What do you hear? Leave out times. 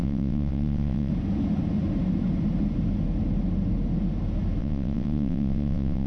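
Steady cabin noise of a Boeing 767-300ER climbing after takeoff: a low rumble from the twin jet engines and rushing airflow over the fuselage, with a faint steady whine above it and no change in level.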